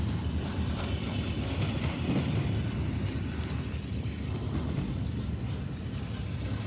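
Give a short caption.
Double-stack container train rolling past at close range.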